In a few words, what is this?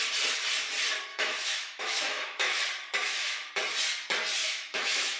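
metal file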